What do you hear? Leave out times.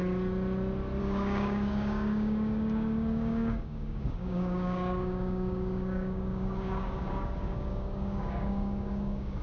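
Nissan 350Z's 3.5-litre V6, heard from inside the cabin while driving.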